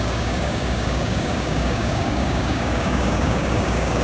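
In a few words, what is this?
engine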